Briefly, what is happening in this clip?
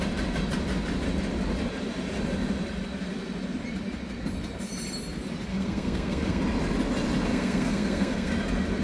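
Union Pacific freight cars (tank cars and covered hoppers) rolling past close by: a steady rumble with the clickety-clack of steel wheels over the rail joints.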